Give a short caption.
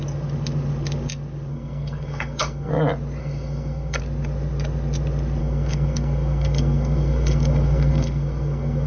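Tiny brass lock pins and springs tipped out of a lock plug and set into a plastic pinning tray: a scatter of small, irregular metallic clicks and ticks, over a steady low hum.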